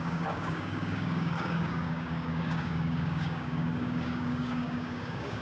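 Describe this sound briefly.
A motor vehicle engine running steadily, a low hum with a background of outdoor noise.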